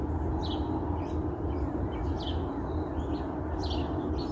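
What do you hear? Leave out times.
Many small birds chirping in quick short calls, over a steady low background rumble.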